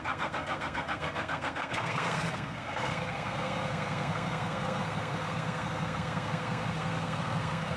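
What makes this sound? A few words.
truck engine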